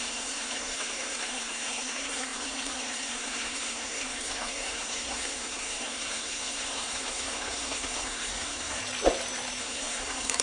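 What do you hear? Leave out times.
Homemade mini water pump driven by a small DC motor, running with a steady hum while its stream of water pours and splashes into a shallow pool.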